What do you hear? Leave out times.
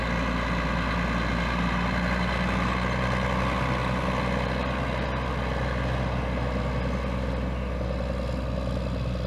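John Deere 9220 tractor's 12.5-litre six-cylinder turbo diesel engine running steadily at an even, unchanging speed.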